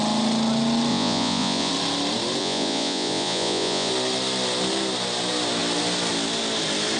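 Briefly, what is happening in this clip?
Supercharged engine of a two-wheel-drive pulling truck at full throttle, dragging a weight-transfer sled.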